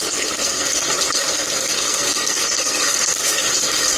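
Pot of blended tomato, pepper and onion base sizzling in oil on the stove: a steady hiss with small crackles throughout.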